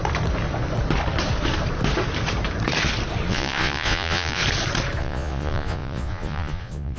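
Car tyre rolling over a row of lemon halves on gravelly asphalt, crushing them: a run of sharp cracks and pops as the lemons burst and juice squirts out, thickest from about two and a half to four and a half seconds in, over a steady low rumble.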